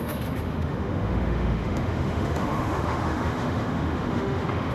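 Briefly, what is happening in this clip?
Steady road traffic noise with a car passing.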